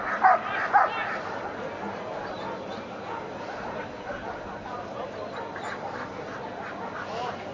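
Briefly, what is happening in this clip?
German Shepherd barking at a motionless helper, guarding him after releasing the bite sleeve.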